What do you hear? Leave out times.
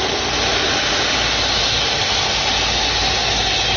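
Rolls-Royce Trent turbofans of a Boeing 777-300 running at taxi power as the airliner rolls past: a steady rushing noise with a whining tone that slowly falls in pitch.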